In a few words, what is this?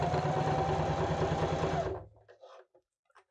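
sewing machine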